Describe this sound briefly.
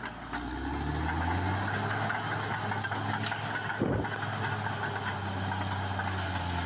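Caterpillar D6R XL bulldozer's diesel engine working under load, its pitch dipping and climbing again several times as the load changes. A steady high hiss runs over it throughout.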